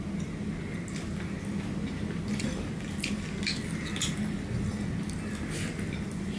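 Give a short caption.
Close eating sounds of people eating rice and curry with their hands: soft wet chewing and mouth smacks.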